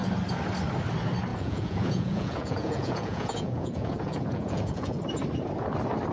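Steady engine and road noise from a vehicle being driven, with scattered rattling clicks over it.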